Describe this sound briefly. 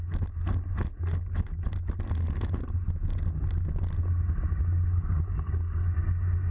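Bike ridden fast over a rough forest trail.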